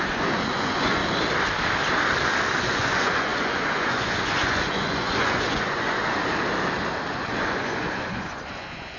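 Airflow rushing over the onboard camera of a radio-controlled model airplane in flight. It is a steady rushing noise that builds as the plane dives and eases off near the end as it climbs.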